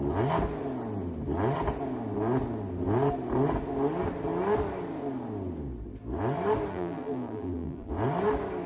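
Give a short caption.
Lotus Emira First Edition on its stock exhaust with the valves open (track mode).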